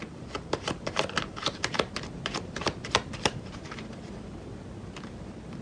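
A deck of cards being hand-shuffled: a quick run of crisp clicks and slaps of card on card for about three and a half seconds, thinning to a few faint taps.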